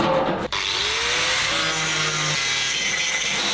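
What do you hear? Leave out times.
Handheld angle grinder with a cutting disc slicing through welded steel wire mesh.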